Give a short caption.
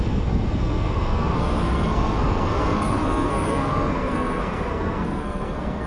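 A car driving through city traffic: a steady low engine and road rumble with tyre noise, swelling and easing a little as it goes.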